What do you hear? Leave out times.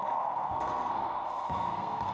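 Racquetball rally in an enclosed court: repeated sharp smacks of the ball off racquets and walls, echoing in the court, over a steady hum.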